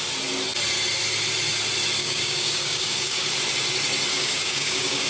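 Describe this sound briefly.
A belt-driven electric tool-post grinder runs on a lathe, its wheel grinding the steel face of a Mercedes truck clutch pressure plate to resurface it, a steady grinding noise over the motor's hum.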